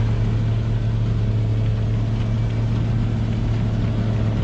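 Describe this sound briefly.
Gleaner combine running while harvesting soybeans.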